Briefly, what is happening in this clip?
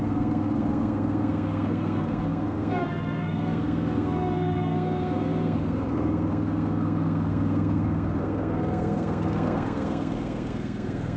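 A Terramite compact loader's engine catches suddenly and runs steadily.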